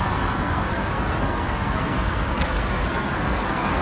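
Steady urban background rumble and hiss of distant traffic, with one faint short tick about two and a half seconds in.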